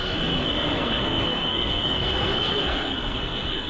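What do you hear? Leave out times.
Motorcycle under way: a steady rumble of engine and wind noise with a thin, steady high whine.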